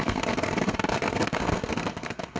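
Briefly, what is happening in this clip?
La Tirrena Fireworks' aerial display shells bursting in rapid, overlapping succession, a continuous run of bangs.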